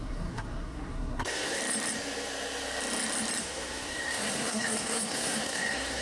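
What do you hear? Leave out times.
A loader's engine runs loud and steady as its forks handle granite slabs.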